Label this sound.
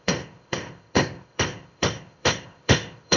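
hatchet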